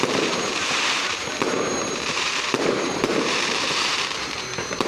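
Aerial fireworks display: shells bursting overhead in a dense, unbroken crackle, with several sharp bangs a second or so apart.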